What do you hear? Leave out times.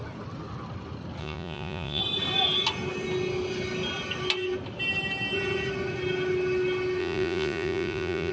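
Vehicle horns honking over steady street-traffic noise.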